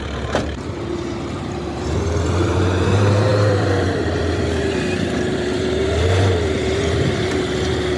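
Master Forland light truck's engine running and revving as the truck pulls away, its pitch rising and easing off twice. There is a single sharp knock just after the start.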